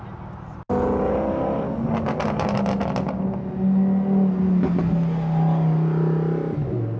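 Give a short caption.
Performance car engines revving hard as the cars accelerate past one after another, the pitch climbing and dropping with each gear change, with abrupt breaks between passes.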